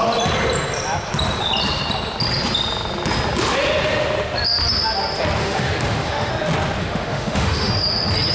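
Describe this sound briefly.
Live indoor basketball play: a basketball bouncing on the hardwood floor, with sneakers squeaking sharply many times as players run and cut. The sound echoes in a large gym.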